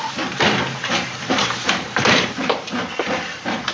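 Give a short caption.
A steady run of small clicks and taps, irregular and close together.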